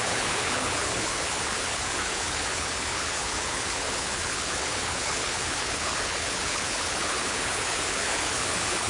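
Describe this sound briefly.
Steady rush of water from a waterfall.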